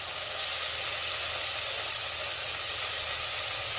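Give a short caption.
Chopped onion, carrot, tomato and herbs sizzling steadily in hot oil in a stainless steel pot.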